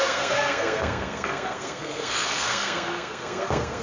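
Ice hockey rink sound: indistinct voices from players and spectators in the hall, with two dull thuds, about a second in and near the end, and a brief high scraping hiss in the middle.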